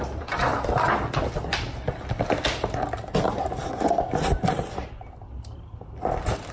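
A large picture book's paper pages being turned and the book handled: rustling and soft knocks, quieting briefly before a sharp tap about six seconds in.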